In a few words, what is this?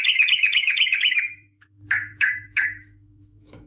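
bulbul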